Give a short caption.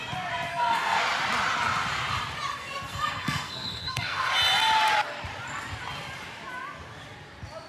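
Volleyball rally in a large echoing gym: players and spectators shouting, with repeated thuds of the ball and feet on the hardwood floor.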